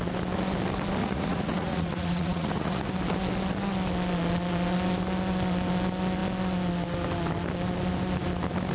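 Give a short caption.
Blade QX3 quadcopter's electric motors and propellers running in flight, heard close from the onboard camera: a steady buzzing hum whose pitch wavers up and down as the motors adjust.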